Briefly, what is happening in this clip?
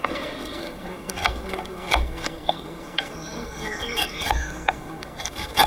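Irregular sharp clicks and knocks with short scraping strokes: hand tools working wood while a wooden frame saw is being built. Insects buzz faintly in the background.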